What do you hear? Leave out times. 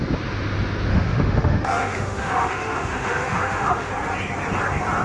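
A fishing tug running through rough water: a steady low engine hum under rushing spray and wind noise on the microphone.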